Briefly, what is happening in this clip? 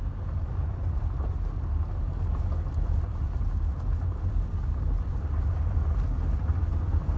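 Steady low rumble of a car driving on a gravel road, heard from inside the cabin: tyre and engine noise, with a few faint clicks.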